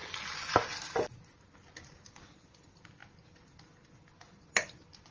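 Thick papaya-cake batter scraped out of a bowl into a nonstick frying pan, with a few knocks of the bowl and spoon against the pan, for about two seconds. Then a wooden spatula taps and spreads the batter flat, faint light ticks with one sharp knock about four seconds in.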